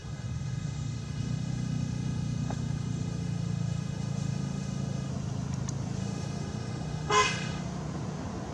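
A steady low engine rumble from a vehicle, with one short horn toot about seven seconds in.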